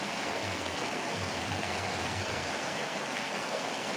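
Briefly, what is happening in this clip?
Fast-flowing river rushing steadily, an even unbroken wash of water noise.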